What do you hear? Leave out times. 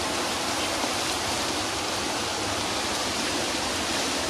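Wind blowing through tree leaves and palm fronds, a steady even rush.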